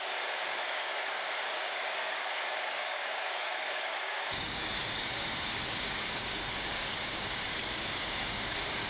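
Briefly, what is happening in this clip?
Steady rushing in-flight noise on a Boeing 737 flight deck.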